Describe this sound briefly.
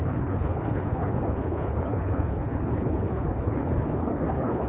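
Airbus A330-243 airliner's Rolls-Royce Trent 700 engines spooling into reverse thrust on the landing rollout.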